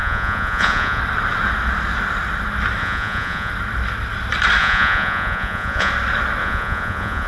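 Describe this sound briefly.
Ice hockey play in a rink: skate blades scraping and carving the ice over a steady low hum, with a few sharp clacks of sticks and puck.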